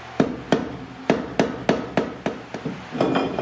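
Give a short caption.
Hammer tapping a punch against the spindle nut of a Honda CRX's rear wheel hub.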